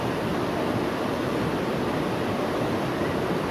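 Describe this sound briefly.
Steady rushing of a shallow river running over rocks and rapids, even throughout with no distinct events.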